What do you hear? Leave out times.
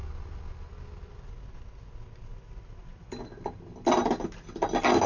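Low steady rumble under soldering work.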